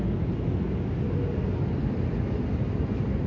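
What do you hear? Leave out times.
Steady low rumble of a stopped Amtrak bilevel passenger train idling at the platform, with people talking.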